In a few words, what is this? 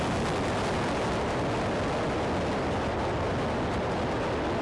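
firecrackers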